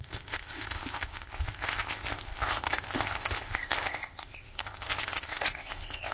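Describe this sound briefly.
Clear plastic bag crinkling and rustling as a toy tractor is unwrapped by hand, with scattered small clicks of plastic handling.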